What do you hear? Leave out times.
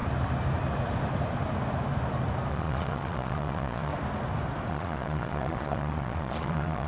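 Medium-duty diesel truck's MaxxForce DT engine running steadily as the truck moves slowly away over gravel: a low, even engine hum under a steady hiss of tyre and outdoor noise.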